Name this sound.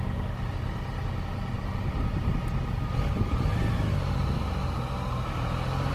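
motorcycle engine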